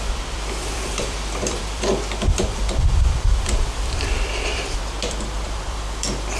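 Steel pliers clicking and scraping on the split pins and metal of a front disc-brake caliper as the pin ends are bent over, with a cluster of louder dull knocks about three seconds in and two brief squeaks. A steady low hum runs underneath.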